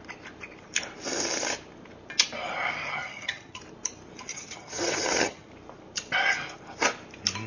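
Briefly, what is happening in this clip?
A spoon clinking and scraping against a metal pot as kimchi stew is scooped up, with eating and chewing sounds in between.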